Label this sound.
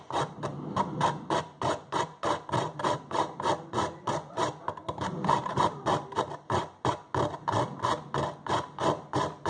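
ice grating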